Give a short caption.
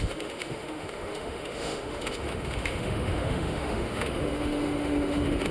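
Mountain bike ridden fast down a rocky forest trail, heard from a camera mounted on the bike or rider: tyres rumbling over rock and gravel, with the chain and frame rattling and knocking over the bumps.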